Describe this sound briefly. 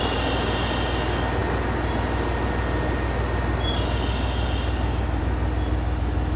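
Echigo Tokimeki Railway diesel railcar running at a standstill at the platform, a steady low engine hum.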